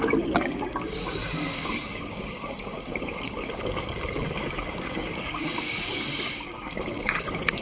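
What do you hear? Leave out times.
Underwater sound of scuba divers breathing through regulators, heard through a camera's underwater housing: a steady gurgling water hiss.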